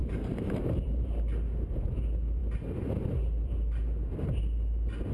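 Heavy wind rumble and road noise from an open-top 2005 Corvette C6 driving at highway speed, rising and falling in uneven gusts.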